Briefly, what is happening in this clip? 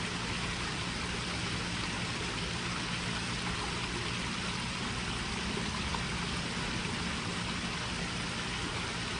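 Small pond waterfall splashing steadily, a continuous rush of falling water, with a low steady hum underneath.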